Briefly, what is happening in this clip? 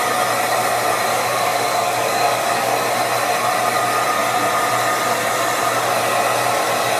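Handheld hair dryer running steadily, an even rush of blown air over a low, constant motor hum.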